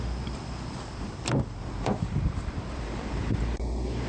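Front door of a 2023 Kia Sorento being opened by its handle: a sharp latch click about one and a half seconds in, a second click about half a second later, and a smaller knock near the end.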